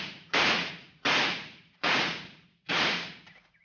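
Five gunshots fired one after another, a little under a second apart, each with a short ringing tail: target shooting on a firing line.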